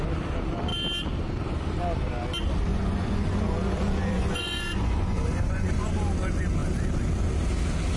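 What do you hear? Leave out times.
Steady engine and road rumble heard from inside a moving vehicle on a highway.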